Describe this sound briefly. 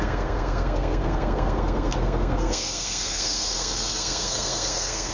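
Scania 143M's V8 diesel engine running steadily with a low drone.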